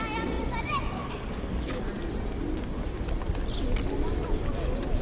Piata Mare Sibiu
Children playing in the main square with water